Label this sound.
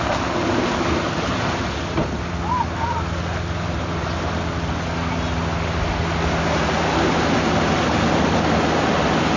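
ocean waves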